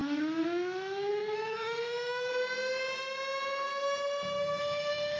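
Air-raid siren winding up: one loud tone that rises steeply, then levels off and holds near its top pitch.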